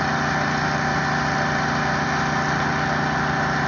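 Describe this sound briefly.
Engine-driven pressure washer running steadily with the high-pressure jet hissing.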